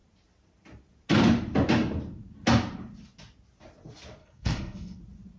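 Kitchen clatter of things being handled and put away: four sharp knocks and clunks, the loudest about a second in, each dying away quickly.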